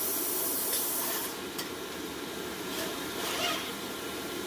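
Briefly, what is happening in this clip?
Vacuum of a DEK Horizon 02i stencil printer's under-stencil cleaner spooling up and running through the vacuum stroke: a steady loud rushing hiss.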